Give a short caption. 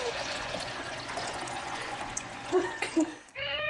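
Kitchen tap running steadily into a stainless steel sink.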